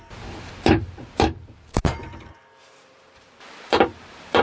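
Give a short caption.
A hammer strikes a punch on a steel saw-blade knife blank, about five sharp metallic taps, marking hole positions.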